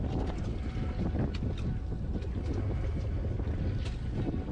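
Steady low rumble of a sportfishing boat's engine, with wind buffeting the microphone and a few faint clicks of handled fishing gear.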